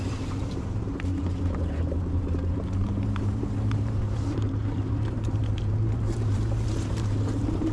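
Electric hub motor of an Aniioki A8 Pro Max fat-tyre e-bike humming steadily on throttle, its pitch rising slightly about three seconds in. Scattered sharp clicks and rattles come from the bike jolting over the rough grass trail.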